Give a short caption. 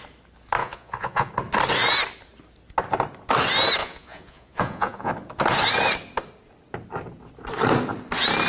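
Cordless power driver with a 7 mm socket running in a series of short bursts, each rising in pitch as the motor spins up, as it backs the screws out of the bumper cover and splash shield one after another, with brief pauses between them.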